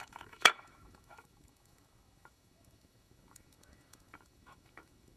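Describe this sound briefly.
Hands pressing and spreading oiled pizza dough in a round metal pan. A rough scraping rustle comes first.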